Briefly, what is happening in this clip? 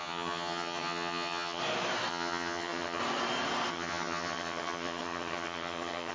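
Hushtone upright vacuum cleaner running on its low power setting over olefin carpet.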